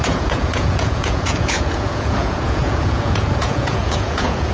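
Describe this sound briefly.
Outdoor phone-video sound: steady low wind rumble on the microphone.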